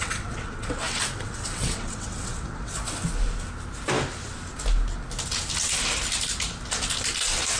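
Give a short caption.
Upper Deck SP Game Used hockey card pack being torn open and its cards handled.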